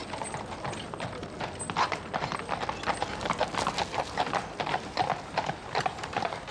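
Hooves of carriage horses clip-clopping on a street as a horse-drawn hansom cab pulls away and a pair of carriage horses trots past: a dense, uneven clatter of hoofbeats.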